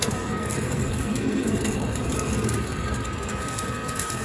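Weber rotisserie's electric motor running steadily and turning the spit, with a thin steady whine and a few faint clicks.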